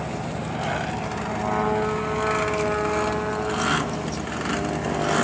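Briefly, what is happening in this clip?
Radio-controlled model airplane engine whining as the plane flies low past.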